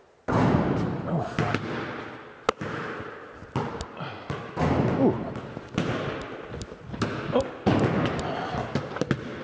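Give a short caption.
Basketballs bouncing on a concrete floor and striking the rim and backboard, each hit ringing out with a long echo in a large steel-walled barn.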